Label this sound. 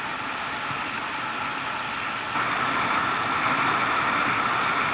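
road noise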